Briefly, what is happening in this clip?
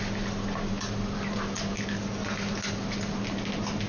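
Soft close-up chewing and mouth sounds as spoonfuls of biryani rice are eaten from a wooden spoon, with scattered faint clicks and wet smacks. A low steady hum sits underneath.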